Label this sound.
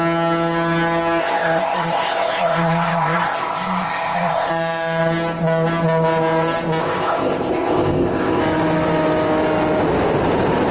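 train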